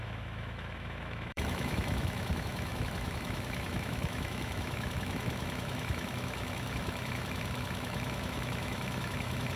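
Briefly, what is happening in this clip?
Kubota diesel engine of a Eurocomach ES28.2ZT mini excavator idling steadily.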